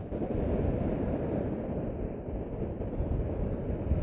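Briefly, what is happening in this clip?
Surf breaking close by and washing foam up around a camera set at the waterline.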